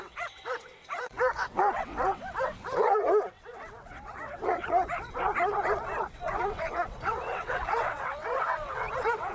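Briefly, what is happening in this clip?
Several shepherd dogs barking.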